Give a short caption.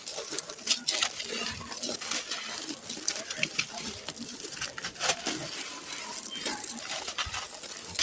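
Dry, gritty sand-cement chunks being crushed and crumbled in bare hands: a continuous dense crunching and crackling, with loose grit pouring from the fist onto the dry floor.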